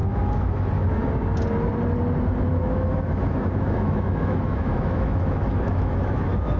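Rimac Nevera's four electric motors and their gearing whining inside the cabin under hard acceleration short of full power: several thin whines rise steadily in pitch over a loud, steady low rumble of road noise.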